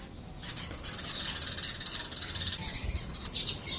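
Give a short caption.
A small bird chirping over and over, short high notes in quick clusters.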